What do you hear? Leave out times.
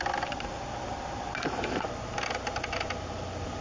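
Camera handling noise: scattered sharp clicks and short clusters of mechanical rattling, over a steady low rumble.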